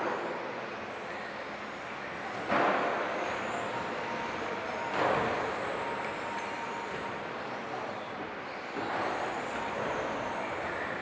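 1:10 scale 4WD RC touring cars racing on a carpet track: a steady rush of motors and tyres with high whines rising and falling as the cars pass. There are two sudden louder swells, about two and a half and five and a half seconds in.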